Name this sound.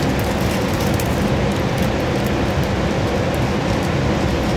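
palm leaves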